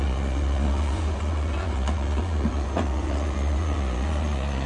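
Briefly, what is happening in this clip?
Heavy diesel engine of construction machinery working.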